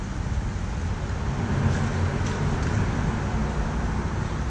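Steady low rumble of road traffic, swelling in the middle, with a few faint clicks while a spinning reel brings in a hooked rock bass.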